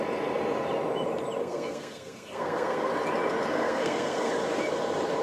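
Hot-air balloon's propane burner firing: a steady rushing blast of about two and a half seconds, a short break, then a second blast.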